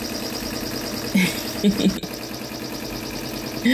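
BAI multi-needle embroidery machine running and stitching a design into a hooped towel, a steady rhythmic needle clatter. A few short pitched, voice-like sounds break in about one and a half and two seconds in, and another starts near the end.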